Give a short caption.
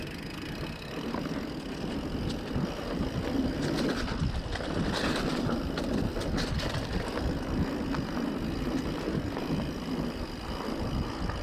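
Mountain bike being ridden over a dirt trail: a continuous uneven rumble of tyres and wind on the microphone, with a few sharp knocks and rattles.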